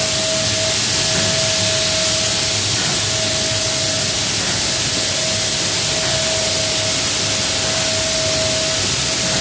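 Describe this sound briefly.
Automatic rollover car wash machine running: a steady hiss of water spray over a steady mechanical whine.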